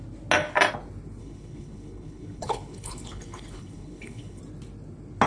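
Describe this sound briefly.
Water poured from a glass bottle into a drinking glass, with sharp clinks of glass being handled and set down on a counter.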